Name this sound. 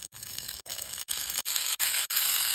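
frying food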